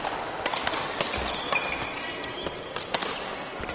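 Badminton play on an indoor court: a run of sharp smacks of rackets striking the shuttlecock, mixed with footfalls and short shoe squeaks on the court floor, over a steady background of hall noise.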